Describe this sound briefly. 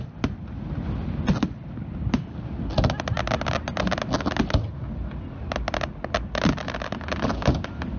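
Aerial firework shells bursting in a dense, continuous barrage: many sharp bangs in quick succession over a steady low rumble of echoing blasts, with crackling between them.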